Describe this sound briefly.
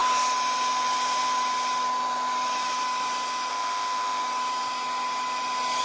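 Handheld hair dryer running steadily on wet hair: a high motor whine and a lower hum over the rush of blown air.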